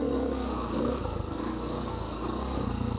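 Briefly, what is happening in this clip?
Dirt bike engine running at trail speed, its revs rising and falling again and again with the throttle.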